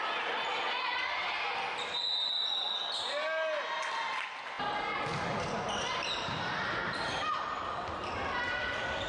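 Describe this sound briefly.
Volleyball match in a large sports hall: players and supporters shouting and cheering, with the ball striking hands and floor. Everything echoes around the hall.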